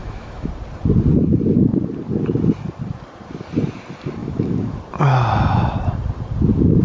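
Wind buffeting the microphone in uneven gusts, a low rumble that comes and goes. About five seconds in, a short, unidentified sound with a low falling tone cuts through.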